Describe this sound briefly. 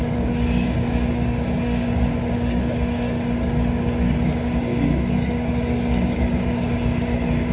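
GE dishwasher running mid-cycle.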